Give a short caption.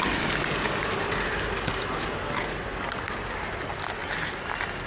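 Outdoor street ambience.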